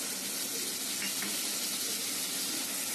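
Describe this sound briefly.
Onion-tomato masala sizzling steadily in a non-stick frying pan with a little water just added, stirred with a spatula that makes a few faint scrapes.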